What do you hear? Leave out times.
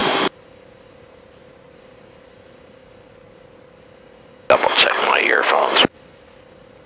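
Speech over an aircraft headset intercom and radio: three short bursts, each cut off abruptly by the squelch, with a faint steady hum in the gaps and the engine kept out by the intercom.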